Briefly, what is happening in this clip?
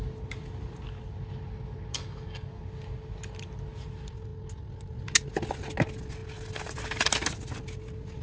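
Hard plastic pieces of a 3D crystal jigsaw puzzle clicking and clacking as they are handled and fitted together.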